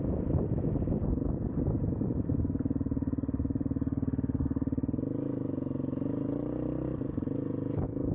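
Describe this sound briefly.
SWM RS500R enduro motorcycle's single-cylinder four-stroke engine running under way.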